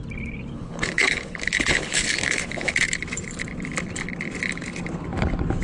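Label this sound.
rattling objects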